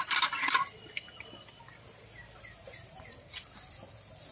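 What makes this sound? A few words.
bucket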